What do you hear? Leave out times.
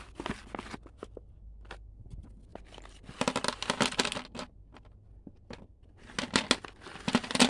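Plastic snack packet being crinkled and torn open, in about six separate bursts of rustling.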